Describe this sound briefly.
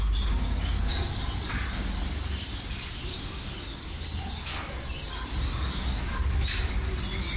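A flock of Gouldian finches calling with many short, high chirps, overlapping and irregular, while feeding at a seed tray, over a low rumble.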